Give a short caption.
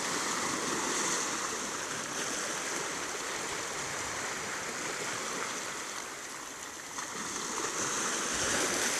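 Small sea waves washing in over shoreline rocks.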